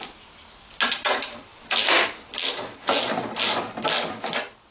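Socket ratchet clicking in a run of short strokes, about eight, as a nylon lock nut and washer are tightened onto a steel threaded rod. The strokes start about a second in and stop shortly before the end.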